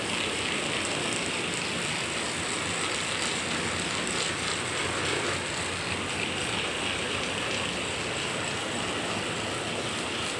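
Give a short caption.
Heavy rain falling steadily, a dense, even patter of drops with no let-up.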